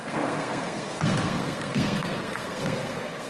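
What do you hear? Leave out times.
Table tennis rally: the celluloid ball is clicking off the paddles and the table in a string of sharp, short knocks at an uneven pace.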